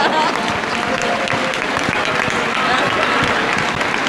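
Scattered clapping from a church congregation, a dozen or so sharp separate claps over a faint haze of applause, thinning out after about three seconds.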